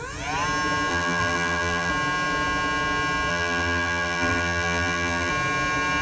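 Milwaukee M12 stick pump's electric motor and impeller spinning up after being switched on, rising in pitch over about a second, then running at a steady, quiet hum. It is running dry on the bench, out of water.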